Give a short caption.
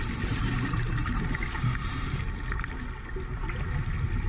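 Underwater sound on a scuba dive.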